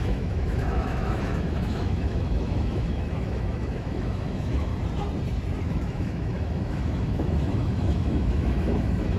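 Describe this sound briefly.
Freight cars, a centerbeam flatcar and covered hoppers, rolling past close by: a steady rumble of steel wheels on the rails.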